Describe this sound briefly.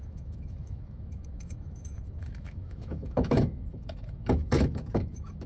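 Metal clanks, clinks and knocks as a steering rack-and-pinion is lifted up and fitted against the car's front crossmember.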